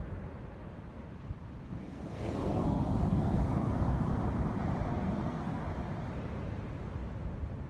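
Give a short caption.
Pacific Ocean surf breaking and washing up a sandy beach.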